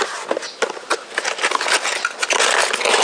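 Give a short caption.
Crinkling and rustling of sealed plastic bags of building bricks, with the cardboard box being handled and tipped out, full of sharp crackles and clicks.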